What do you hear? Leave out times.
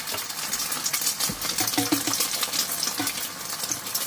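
Egg frying in hot oil in a cast-iron skillet.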